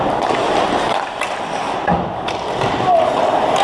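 Ice hockey play around the net: skate blades scraping and carving on the ice, with several sharp clacks of sticks and puck, and short shouts from players.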